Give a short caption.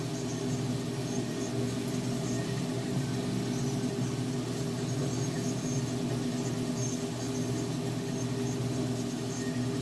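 A steady low hum of even tones.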